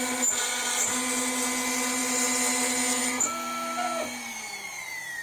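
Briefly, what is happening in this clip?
CNC router spindle running steadily while a tapered ballnose bit cuts an inlay pocket in walnut.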